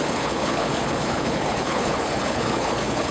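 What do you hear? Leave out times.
Stainless-steel roller potato washing machine running, with its water spray nozzles hissing and potatoes tumbling over the rollers in a steady wash of noise.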